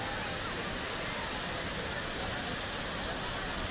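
Steady rush of water in a body water-slide tube, heard from a camera carried down the slide by the rider.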